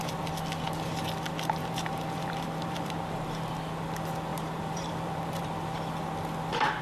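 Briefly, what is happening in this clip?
Silicone spatula stirring and scraping soft scrambled eggs in a ceramic pan, with wet squishing and occasional taps of the spatula on the pan.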